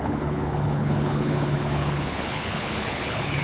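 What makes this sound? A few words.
bird flock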